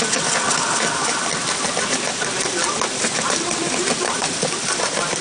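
Rabbit playing with a cardboard toilet roll tube in hay bedding: faint, irregular little clicks and rustles, several a second, with a sharper tap about three seconds in.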